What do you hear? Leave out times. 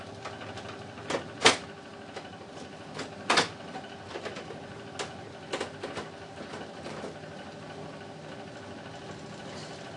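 Plastic clicks and knocks as the front cover panel of a split-type air conditioner indoor unit is handled and snapped back into place.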